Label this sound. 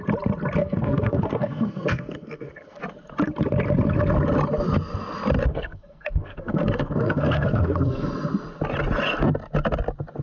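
water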